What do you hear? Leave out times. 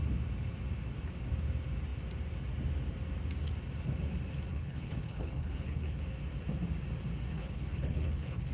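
Shinkansen bullet train running, heard inside the passenger car as a steady low rumble, with scattered faint clicks.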